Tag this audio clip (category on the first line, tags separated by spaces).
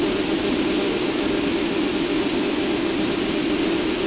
Soundscapes > Nature
weather-data natural-soundscape nature phenological-recording field-recording data-to-sound artistic-intervention alice-holt-forest raspberry-pi soundscape modified-soundscape sound-installation Dendrophone